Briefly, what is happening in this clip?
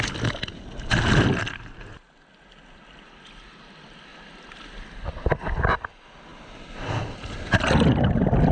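Water splashing and churning against a waterproof action camera in breaking surf.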